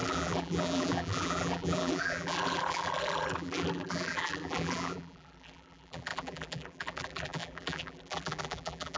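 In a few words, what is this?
printer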